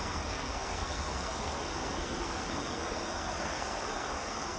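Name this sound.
jet airliner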